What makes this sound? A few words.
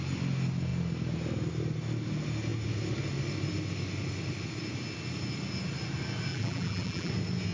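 machinery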